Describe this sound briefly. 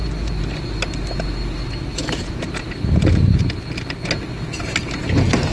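Scattered small clicks and knocks of plastic trim and a wiring connector being handled in a car's centre console.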